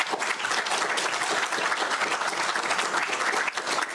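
Lecture audience applauding: many people clapping at once, a steady dense patter that starts just as the talk ends.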